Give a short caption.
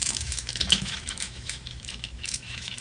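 Small neodymium magnetic balls clicking and snapping together as they are pressed, rolled and wrapped into shape by hand: irregular clicks and short rattling bursts throughout.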